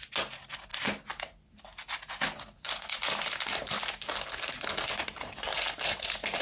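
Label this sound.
plastic bag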